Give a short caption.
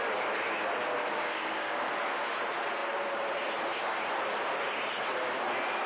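CB radio receiver on channel 28 putting out steady static hiss between transmissions of long-distance skip. Faint, garbled voices and carrier tones of distant stations sit under the noise.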